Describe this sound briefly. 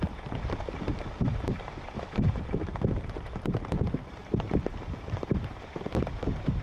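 Heavy rain falling, a dense patter of many sharp drop taps over a low, gusting rumble of wind.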